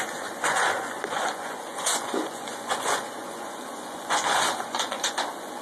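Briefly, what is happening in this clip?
Dog nosing and pushing at paper-and-plastic dog food bags.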